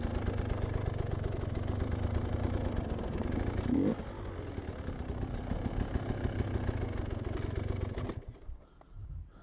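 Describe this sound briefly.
On-board enduro dirt bike engine running under way on a dirt trail.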